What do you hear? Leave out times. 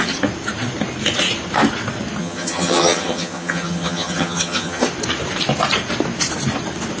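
Metal forks clicking and scraping against ceramic plates in irregular taps, with chewing.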